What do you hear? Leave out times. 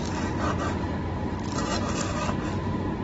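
Chef's knife thinly slicing green onions on a wooden cutting board.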